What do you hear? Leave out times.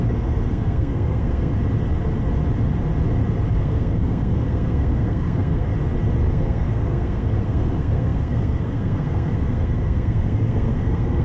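Steady roar of an industrial gas-fired furnace running at high fire: North American Tempest burners and their combustion-air supply, an even low-heavy rush with a faint steady high whine on top.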